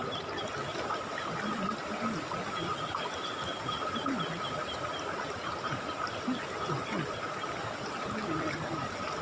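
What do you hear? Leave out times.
Shallow river running over rocks, a steady faint rush of water.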